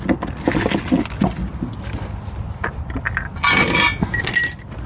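Small metal parts and tools clinking and knocking while a nut is searched for, with a loud burst of ringing metal clinks about two-thirds of the way through and one more shortly after.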